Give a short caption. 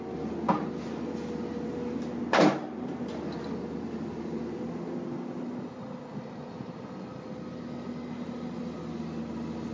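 Komatsu hydraulic excavator engine running steadily.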